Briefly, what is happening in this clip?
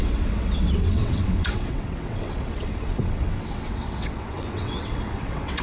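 Knife cutting raw sturgeon fillet on a wooden cutting board.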